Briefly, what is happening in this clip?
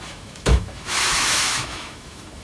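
Soft thumps of a foam yoga block and hands and knees on a carpeted floor.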